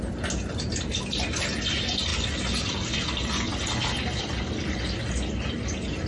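Cranberry juice being poured, a faint steady trickle of liquid.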